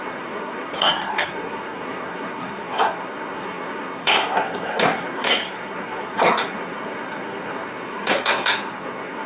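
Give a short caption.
Toshiba microwave oven running with a steady hum, over many sharp, irregular clinks and knocks.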